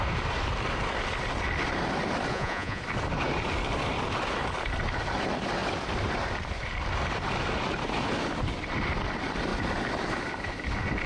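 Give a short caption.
Wind rushing over the microphone of a camera worn by a downhill skier, mixed with skis sliding and scraping on packed snow.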